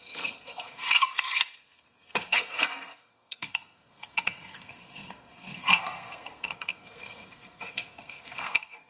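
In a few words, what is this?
recoil starter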